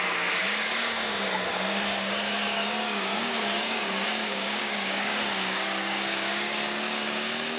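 International pro stock pulling tractor's turbocharged diesel engine running flat out under load as it drags the weight sled, its pitch wavering slightly, with a high turbo whistle above it. Near the end the throttle is chopped and the engine sound drops off sharply as the pull ends.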